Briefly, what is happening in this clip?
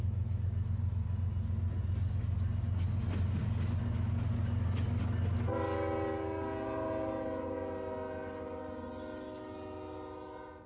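CSX diesel freight locomotives approaching and passing close by: a deep engine rumble builds steadily, with wheels clicking over the rails.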